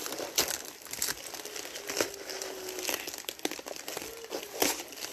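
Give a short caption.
Foil insulated shipping liner being pulled open and handled by hand, crinkling and crackling in irregular bursts.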